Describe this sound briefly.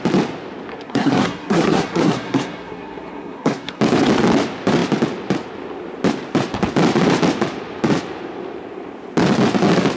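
Aerial firework shells bursting in a rapid barrage.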